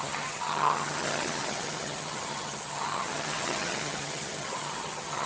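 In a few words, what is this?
rowing machine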